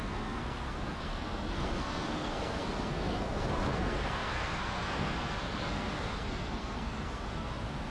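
Wind buffeting the microphone in a steady low rumble, over the rush of a flowing river.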